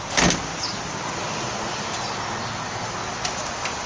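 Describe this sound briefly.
Front passenger door of a 2009 Dodge Ram 3500 pickup being shut.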